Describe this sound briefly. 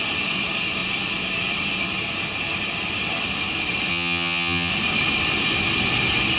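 Large sawmill band saw running steadily as eucalyptus planks are fed through and ripped, giving a continuous loud hiss with a high-pitched edge.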